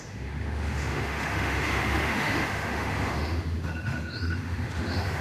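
A bird repeating a short rising chirp, about one every second, over a steady background hiss and low rumble.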